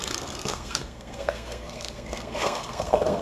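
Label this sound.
plastic packaging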